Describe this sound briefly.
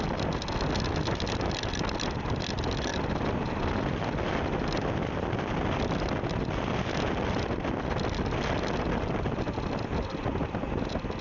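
Steady wind rushing over the microphone of a GoPro Hero 3 mounted low on a Kaabo Wolf King GT electric scooter, mixed with tyre and road noise as the scooter rides along.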